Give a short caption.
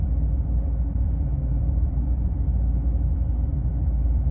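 A steady low rumbling hum.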